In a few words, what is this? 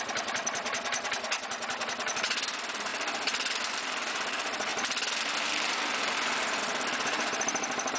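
lawn tractor engine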